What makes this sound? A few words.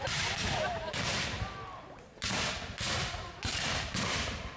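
musket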